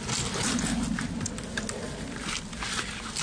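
Steel snow-chain links clinking now and then as the chain is worked around the back of a car tyre, over a low rustle of handling.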